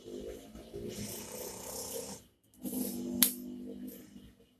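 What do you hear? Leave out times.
Small plastic and metal speedometer parts being handled: rustling and scraping.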